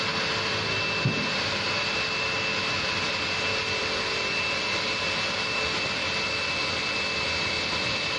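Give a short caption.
Wet-vac carpet extractor running steadily with a high whine, drawing water through a clear upholstery nozzle worked over fabric seats and carpet.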